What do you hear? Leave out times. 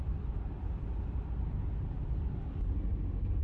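Steady road noise from inside a moving car, with a heavy low rumble.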